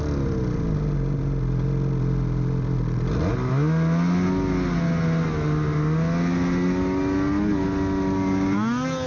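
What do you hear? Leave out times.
Ski-Doo mountain snowmobile's two-stroke engine under way.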